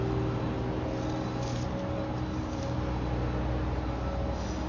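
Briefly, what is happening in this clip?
ASV Posi-Track compact track loader's engine idling steadily.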